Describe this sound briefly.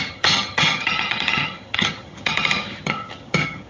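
Blacksmith's hand hammer striking hot steel on a swage block and anvil, in quick runs of blows with short pauses, many blows leaving a brief metallic ring. A short rush of noise comes before the first blows.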